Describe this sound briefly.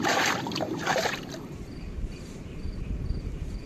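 River water running.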